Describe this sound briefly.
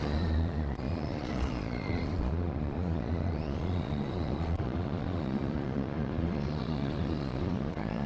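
Brushed electric motor and drivetrain of a DEERC 9300 1/18 RC truck whining, the pitch rising and falling again and again as the throttle is worked, over a steady low rumble.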